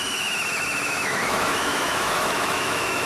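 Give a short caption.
Half-inch electric drill spinning a hole saw through 1.5-inch steel tubing in a tubing notcher, cutting an oiled 45-degree notch.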